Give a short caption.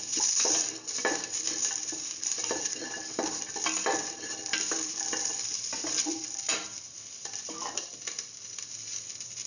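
Green bell pepper pieces, shallots and garlic sizzling in hot oil in a metal pan while being stirred, the utensil clicking and scraping against the pan over and over.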